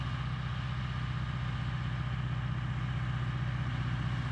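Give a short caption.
Case 4994 tractor's 866 cubic inch Scania V8 diesel running steadily under load while pulling a chisel plow, a loud, even low throb.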